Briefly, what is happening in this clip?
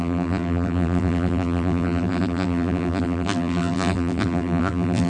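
A small cardboard box of a die-cast toy car being handled and opened, giving scattered light clicks and taps.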